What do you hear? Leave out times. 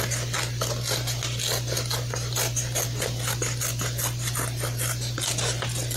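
Scissors snipping through folded brown paper in many short, irregular cuts as two circles are cut out at once, over a steady low hum.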